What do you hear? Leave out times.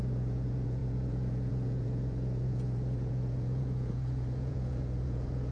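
Rotax 582 two-stroke engine of an X-Air microlight running at low power, heard from the open cockpit.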